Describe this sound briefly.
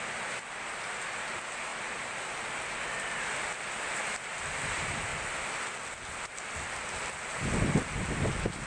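Heavy rain pouring down steadily on a street, an even hiss.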